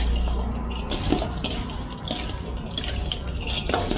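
Crispy fried pork crackling crunching and rustling in a run of irregular sharp crackles, the sound of how crisp it is.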